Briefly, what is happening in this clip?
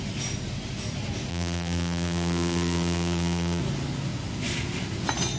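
Scattered metallic clinks and knocks of hand tools working loose the motorcycle's stock exhaust fittings, over a steady low vehicle rumble.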